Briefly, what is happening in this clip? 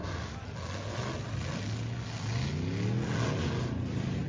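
Several eight-cylinder demolition derby cars' engines running hard, revving up and dropping back over and over as the cars accelerate, reverse and ram one another, with a few sharp crunches of car-on-car impacts.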